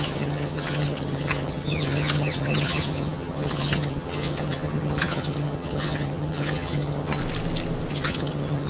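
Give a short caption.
Gloved hand kneading goat meat in an oily spice marinade in a glass bowl: irregular wet squelches and small clicks, over a steady low hum.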